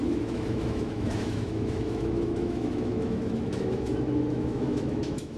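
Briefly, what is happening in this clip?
Scania OmniCity city bus heard from inside the passenger cabin while driving: a steady engine and driveline hum whose pitch drifts up and down with speed, over frequent rattles and clatters of the body and fittings.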